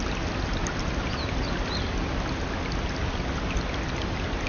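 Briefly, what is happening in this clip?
Shallow rocky mountain stream rushing over stones and small cascades: a steady, even rush of water.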